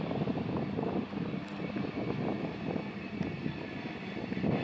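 Freight train tank cars and gondolas rolling past on the track. It is a steady noise of steel wheels on rail with dense, irregular clatter, and one louder knock near the end.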